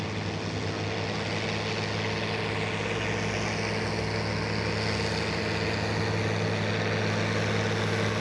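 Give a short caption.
Farm tractor's diesel engine held at full throttle under heavy load while pulling the weight sled, the steady engine note growing louder as it comes down the track.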